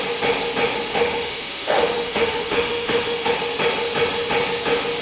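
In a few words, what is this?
hammering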